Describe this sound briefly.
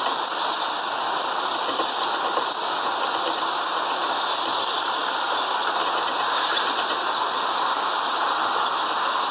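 Steady outdoor background hiss with faint, scattered chirps of small birds.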